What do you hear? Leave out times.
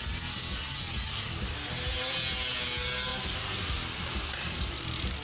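Angle grinder with a cut-off wheel cutting through sheet steel: a loud, hissing screech whose pitch wavers with the load.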